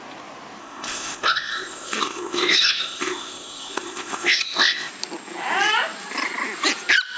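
Small puppy barking: a run of short, high-pitched yaps starting about one and a half seconds in, some with a growl.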